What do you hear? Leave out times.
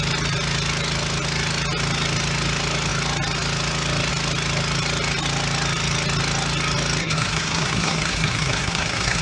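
Home-built pressure washer running steadily, a constant hum under the hiss of high-pressure water spraying onto a concrete sidewalk.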